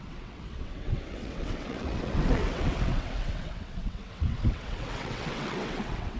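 Wind buffeting the microphone over surf washing onto a beach, the wash of the waves swelling twice.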